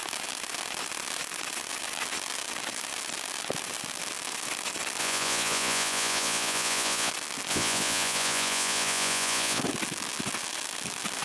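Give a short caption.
Topgun TG4252 Galactic Warship ground fountain firework burning: a steady spraying hiss of sparks with crackling and a few sharp pops.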